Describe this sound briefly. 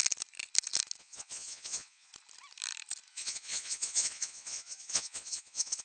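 Plastic makeup compacts and a plastic organiser tray clicking and clattering as they are handled and rearranged in a drawer: a dense run of small knocks and rattles.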